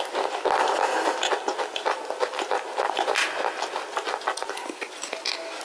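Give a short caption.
Wet slate being bitten and chewed close to a lapel microphone: irregular sharp crunches and cracks.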